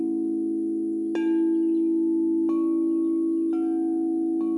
Recorded with a Marantz PMD661 and a pair of DPA 4060s